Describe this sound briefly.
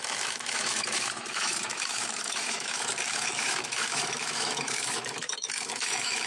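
Anchor chain clattering and rattling as it is paid out by hand over a sailboat's bow fitting.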